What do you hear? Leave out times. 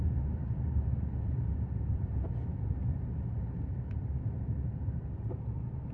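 Engine and road noise heard from inside a moving truck's cab.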